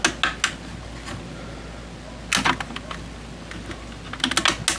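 Doors of a 1/25-scale plastic model car being pressed shut by a finger: small sharp plastic clicks, four quick ones at the start, one about halfway and a quick cluster near the end.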